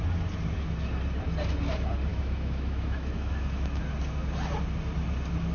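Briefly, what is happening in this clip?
Steady low engine hum of a bus, heard from on board as it drives along the street, with voices talking in the background.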